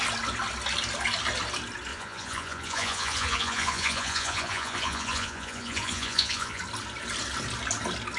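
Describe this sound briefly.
Bathroom tap running into a sink, with splashing as a freshly shaved head is rinsed off.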